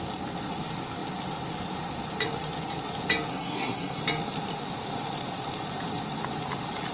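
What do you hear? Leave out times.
Food sizzling in a pan, with a few sharp clinks of a utensil.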